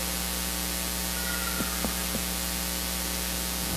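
Steady low hum of a quiet room, with a few faint soft clicks about two seconds in.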